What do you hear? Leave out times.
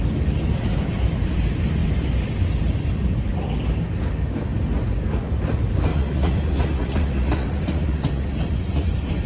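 Freight train's empty centerbeam flatcars rolling past close by: a steady rumble of wheels on rail.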